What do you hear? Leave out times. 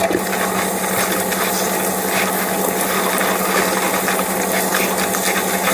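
Tap water running into a stainless-steel kitchen sink while plastic-wrapped meat and salmon packages are scrubbed with a soapy sponge and rinsed, with a few light knocks.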